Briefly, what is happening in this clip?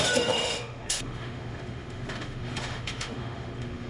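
Small metal clinks and clicks of hands and tools working at the electrical terminal cover of a reach-in cooler's compressor.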